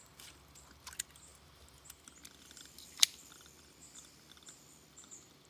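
Small clicks and light handling noise from hands working the plastic parts of an opened Irritrol 2400 sprinkler valve, with one sharp click about three seconds in, over a low outdoor background.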